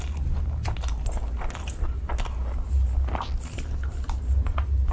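Close-miked mukbang eating sounds: biting and chewing into saucy fried chicken, a dense, irregular run of crunches and wet mouth clicks over a low steady hum.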